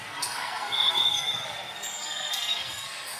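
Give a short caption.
Busy indoor volleyball hall.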